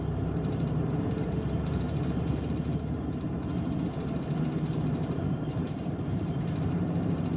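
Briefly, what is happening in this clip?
City route bus's engine running as the bus drives, heard from inside the bus, its pitch drifting slowly up and down with speed. A few short clicks sound over it.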